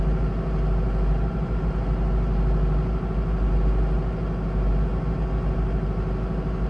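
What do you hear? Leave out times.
Mahindra diesel tractor engine running steadily at a constant pitch.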